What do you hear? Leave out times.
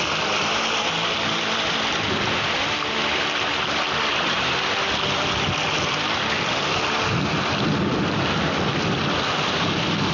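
Strong gusty wind buffeting the microphone over surf washing around the rocks: a dense, steady rushing.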